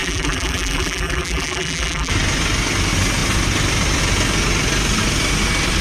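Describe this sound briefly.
Yuchai diesel engine of a 150 kW generator set running steadily at constant speed.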